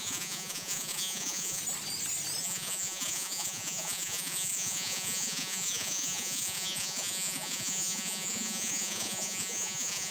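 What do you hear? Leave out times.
Fountain water trickling and pouring into a shallow stone pool.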